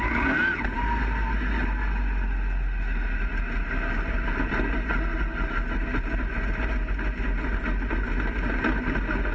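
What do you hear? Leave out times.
Dirt-track race car's engine running loudly, heard from inside the cockpit, with steady road and wind noise.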